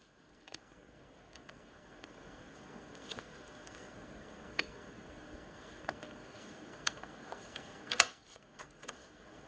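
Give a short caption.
Plastic screen bezel of a Dell Latitude E6500 laptop being pried off by hand and with a plastic opening tool, its snap-in clips letting go in a series of sharp, irregular clicks.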